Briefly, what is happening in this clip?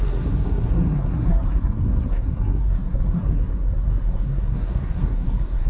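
Steady low rumble of a car driving through city traffic, engine and tyre noise.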